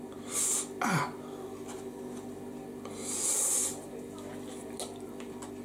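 Two breathy hisses from a person's nose or mouth, a short one about half a second in and a longer one near the middle, with a brief falling hum from the voice between them. A steady low hum runs underneath.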